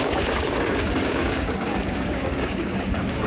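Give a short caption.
Busy city street ambience.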